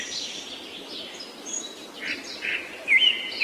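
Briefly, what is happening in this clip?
A dense chorus of small birds chirping and trilling together, many overlapping calls at once.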